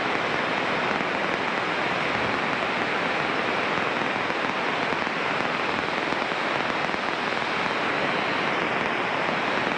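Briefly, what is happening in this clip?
Steady, even hiss of radio static on the aircraft's radio between transmissions.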